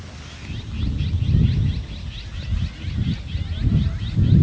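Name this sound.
wind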